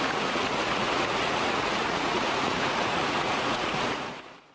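Loud, steady rush of fast-flowing rainwater runoff pouring through a drainage channel, fading out near the end.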